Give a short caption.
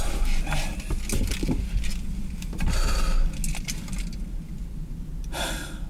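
Small metal items jingling and rustling as they are handled, in several short bursts.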